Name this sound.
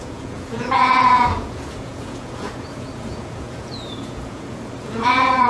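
sheep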